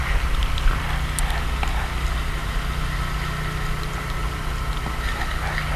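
A low, steady motor hum with a few faint clicks over it.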